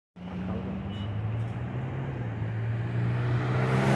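Car engines at a road junction: a steady low engine hum over road noise, slowly growing louder toward the end as a car drives past close by.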